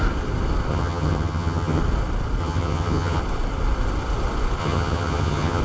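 Yamaha FZ motorcycle riding along at a steady speed: a constant, heavy wind rush over the microphone mixed with engine and road noise.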